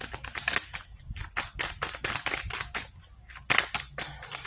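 A tarot deck being shuffled by hand to draw a clarifying card: a fast, uneven run of crisp card clicks and flicks.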